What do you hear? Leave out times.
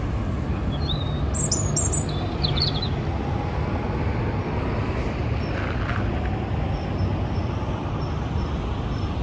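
Small songbird chirping in two short bouts.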